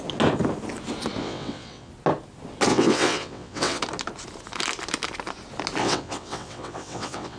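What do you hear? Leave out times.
Rummaging through a box of radio parts: small plastic bags crinkling and rustling in irregular bursts.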